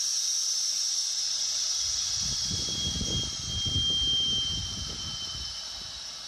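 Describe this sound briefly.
Compressed air hissing from a Scania 730 heavy-haul truck and lowboy trailer's air system: a few short hisses.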